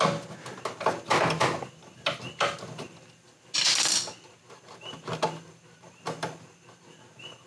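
Screwdriver turning a screw terminal on a furnace control board, making a series of small, irregular metallic clicks and scrapes. One longer scraping rustle comes about four seconds in, as the red thermostat wire is worked loose from the terminal.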